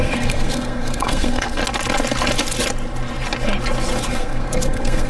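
Irregular rustling and crinkling as a found paper clue is handled and opened, with quick clicks and crackles over a faint steady hum.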